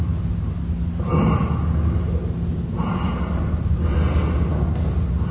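A man breathing hard during a standing exercise: several loud, forceful breaths about a second or so apart, the strongest about a second in, over a steady low hum.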